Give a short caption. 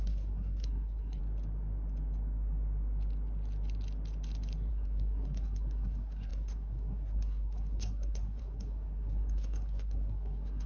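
Small metal parts of a ligature and its booster clicking and scraping in the fingers as they are handled and fitted together, in scattered clusters of tiny clicks. A steady low hum runs underneath.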